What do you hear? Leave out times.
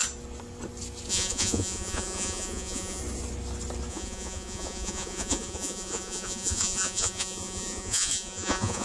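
Scattered clicks and clinks of a screwdriver and small metal parts against a Carter WA-1 carburetor body as it is taken apart.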